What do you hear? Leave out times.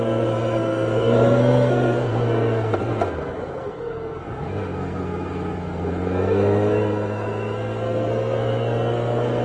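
Kawasaki 1000SX inline-four motorcycle engine heard onboard, its revs climbing under throttle and falling back several times, with three deep drops in pitch as it comes off the throttle.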